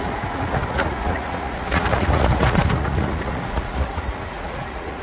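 Wind buffeting the microphone over the road noise of a moving motorhome: a rough, low rumble that swells about one and a half seconds in and eases off toward the end.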